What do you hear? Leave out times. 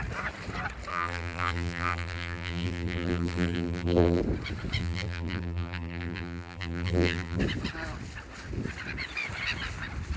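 A flock of Canada geese honking, with many overlapping calls.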